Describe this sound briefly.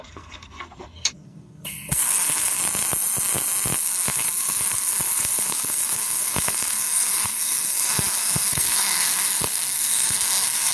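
Miller 252 MIG welder arc running as a steady crackling hiss.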